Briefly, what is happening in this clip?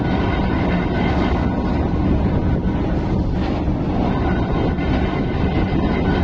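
Diesel railway crane's engine running steadily under load as it hoists a heavy wheelset, a loud, even rumble.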